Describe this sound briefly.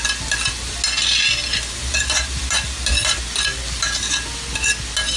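Seasoned grated chicken meat is scraped off a plate with a spoon into a hot nonstick frying pan, with quick clicks and taps of the spoon against plate and pan.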